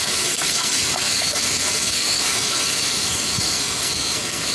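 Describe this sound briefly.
Food grilling over an open fire.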